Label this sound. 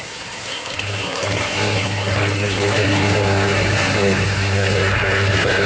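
boat engine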